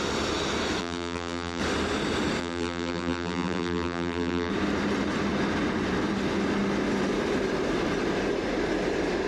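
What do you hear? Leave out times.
A TEP70 diesel locomotive passing at the head of a long passenger train.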